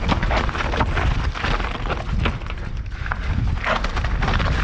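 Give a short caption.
Mountain bike tyres rolling and clattering over loose rock and stone on a rough descent, with many quick knocks and rattles from the bike and a steady rumble of wind on the microphone.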